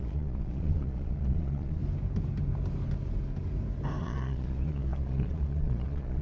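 Car driving slowly on a dirt field road, heard from inside the cabin: a steady low rumble of engine and tyres, with a short hissing noise about four seconds in.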